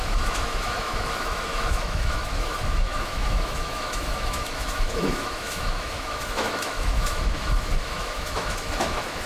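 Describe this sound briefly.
Steady rumble of running machinery with a constant hum, broken now and then by light clicks.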